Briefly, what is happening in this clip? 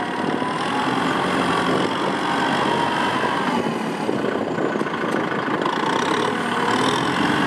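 Kubota M6040SU tractor's diesel engine running steadily under load as it pulls a disc plough through the field.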